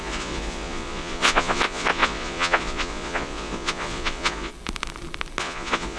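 Irregular sharp clicks and crackles, a dozen or so scattered through, the loudest a pair about one and a half seconds in and a single one near the end, over a faint steady hum and hiss.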